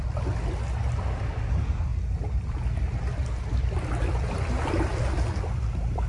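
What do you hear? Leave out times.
Calm seawater lapping and trickling over stones at the shoreline, with small splashy ticks over a steady low rumble.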